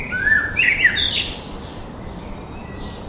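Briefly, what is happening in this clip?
A songbird singing three quick phrases of short chirped notes that bend up and down in pitch.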